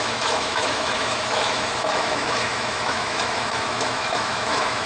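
Sliced green plantains deep-frying in hot oil: a faint sizzle with irregular small crackles and ticks, while a metal slotted spatula stirs the slices. The cook takes this crackling as the sign that the chips are nearly ready.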